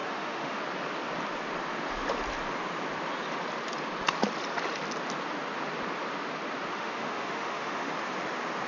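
Steady rush of a mountain river's current running over rocks in shallow riffles, with a couple of brief sharp clicks about halfway through.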